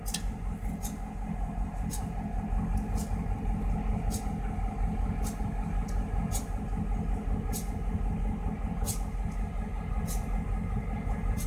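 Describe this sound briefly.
EMD GP38-2 diesel locomotive's two-stroke V16 engine running steadily.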